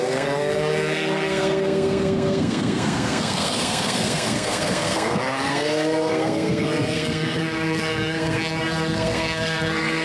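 50cc racing motorcycle engines at high revs as the bikes accelerate out of a corner and pass; the engine note climbs steeply twice, near the start and about halfway through, then holds a high, steady pitch.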